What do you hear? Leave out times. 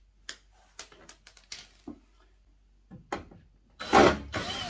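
Cordless drill-driver with a Torx 20 bit unscrewing the screws that hold a suitcase wheel, running in two short bursts with a slight rise in pitch.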